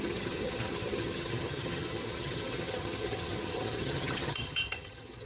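Beef and onion-tomato masala sizzling in hot cooking oil in a pressure-cooker pot as the oil is spooned in and stirred with a wooden spatula. A few sharp knocks come near the end, then the sizzle turns quieter.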